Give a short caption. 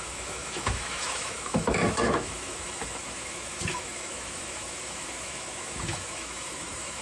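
Kitchen items being handled during cleaning: scattered knocks and short clatters, a dozen or so at uneven intervals, over a steady hiss.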